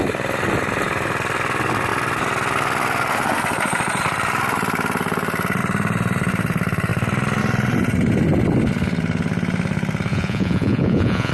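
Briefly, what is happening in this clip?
A 5 hp single-cylinder mini bike engine running as the bike rides around, louder when it is near and quieter as it moves off.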